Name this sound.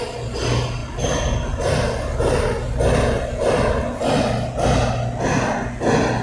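breathing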